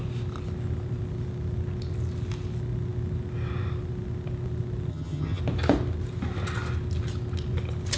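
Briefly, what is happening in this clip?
Metal knife scraping and clicking against a plastic peanut butter tub and its lid: a few sharp clicks and scrapes over a steady low hum.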